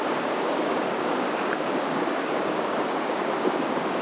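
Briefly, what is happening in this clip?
Steady rush of a mountain stream flowing, an even, unbroken water noise, with a few faint clicks.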